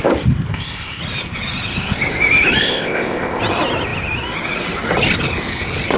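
Radio-controlled monster truck driven hard on a dirt track: its motor whines up and down in pitch as the throttle is worked, over the rush of tyres on loose dirt. Several sharp thuds, near the start and again late on, as the truck lands jumps and hits the ground.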